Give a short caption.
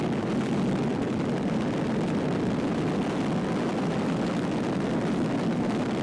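Wind buffeting the camera's built-in microphone at highway speed, a steady loud rush, with the Triumph Trident 660's inline three-cylinder engine running steadily underneath.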